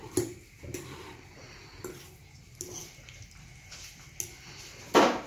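Metal fork mashing avocado in a glass bowl: scattered clinks and scrapes of the fork against the glass with soft squishing. A short, loud burst of a voice cuts in near the end.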